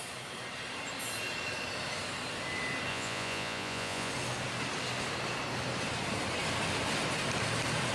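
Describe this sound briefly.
Loaded double-stack intermodal well cars rolling past close by: a steady rumble and clatter of steel wheels on rail, with a thin high wheel squeal running through it and occasional knocks.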